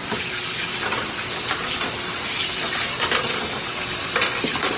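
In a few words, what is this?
running water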